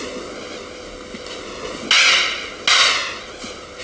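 Two sharp clacks of wooden training sticks striking each other, a little under a second apart, each ringing on briefly in an echoing hall.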